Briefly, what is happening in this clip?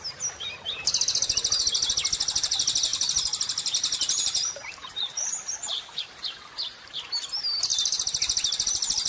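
White-rumped shama singing.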